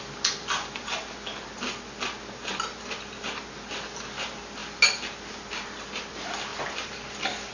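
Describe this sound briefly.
Metal spoons and chopsticks clinking against ceramic bowls and plates during a meal: a scattering of light, separate clicks.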